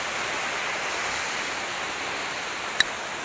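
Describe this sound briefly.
Waterfall rushing steadily down a rock face.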